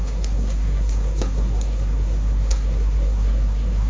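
Computer keyboard keystrokes: a dozen or so scattered, uneven clicks as a line of code is typed, over a steady low electrical hum.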